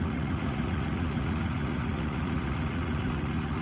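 Inboard six-cylinder Cummins diesel engine of a speedboat running steadily with an even drone.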